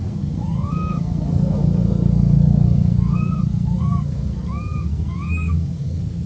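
A string of about five short, arched, whistle-like macaque coos, each rising then falling in pitch, between about a half and five and a half seconds in, with a brief falling call near the end. Under them runs a steady low rumble that swells about two and a half seconds in.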